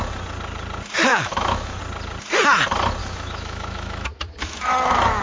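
Mini tractor engine sound: a steady low running hum with a quick downward-sliding whine about every second and a half, four in all, as the tractor strains while stuck in sand.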